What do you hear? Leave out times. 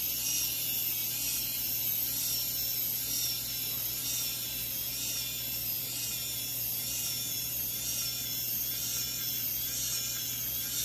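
Small electric motor and plastic gearbox of a 1:200 scale Titanic model driving its miniature reciprocating engines and propeller shafts: a steady whirring with regular, rapid ticking from the gears and moving parts.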